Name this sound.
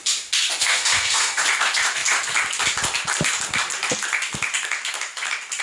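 applause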